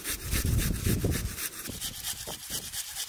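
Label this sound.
scraping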